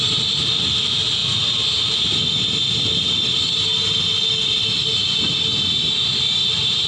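Steady road traffic noise from a slow-moving column of cars and motorcycles, with a constant high hiss over a low rumble of engines and tyres.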